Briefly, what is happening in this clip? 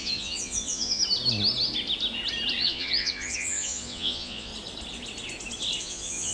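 Several birds singing at once, a busy chorus of overlapping chirps and whistles.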